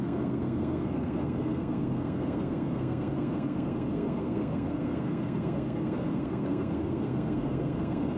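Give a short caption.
Boeing 737-700 cabin noise during the climb: a steady, loud rush of CFM56 engine and airflow noise heard from a seat behind the wing.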